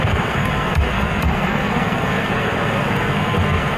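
Two short computer-keyboard clicks about a second in, over a steady background hiss and low rumble.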